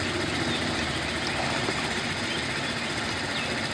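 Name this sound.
outdoor ambience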